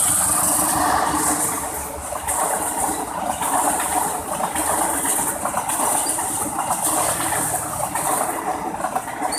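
Indonesian passenger train passing over a level crossing: the CC 201 diesel-electric locomotive goes by, then its coaches rumble and clatter over the rails in a continuous loud rush.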